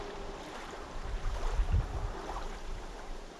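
Small waves lapping at the reservoir bank, with wind buffeting the microphone in a gust about one and a half seconds in. A faint steady hum sits underneath.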